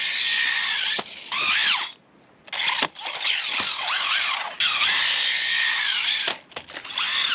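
SCY 16103 brushless 1/16-scale RC car's electric motor whining in repeated throttle bursts, its pitch rising and falling with each squeeze of the throttle. The motor goes quiet for about a second around two seconds in, then comes back on.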